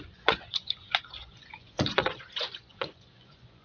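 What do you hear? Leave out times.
Water dripping and splashing as a raw pig's leg is washed and scrubbed by hand over a plastic basin, with wet squelches of the skin being rubbed.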